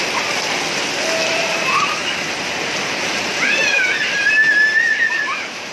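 Rain pouring down and splashing, with a long high-pitched cry that starts about three and a half seconds in and holds for nearly two seconds. A few shorter cries come before it.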